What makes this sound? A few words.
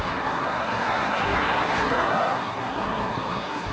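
train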